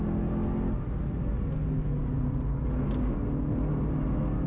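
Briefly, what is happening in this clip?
VW Golf 7 GTI TCR's turbocharged four-cylinder engine running hard on track, with the pitch stepping and sliding as it changes gear and revs.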